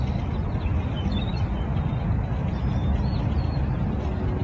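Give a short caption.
Steady low outdoor rumble of background noise.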